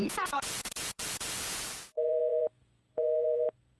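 A loud burst of white-noise static with brief garbled voice fragments, cutting off about two seconds in. Then a telephone busy signal follows: a steady two-tone beep, half a second on and half a second off, heard twice.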